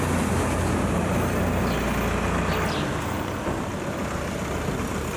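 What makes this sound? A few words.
vehicle engine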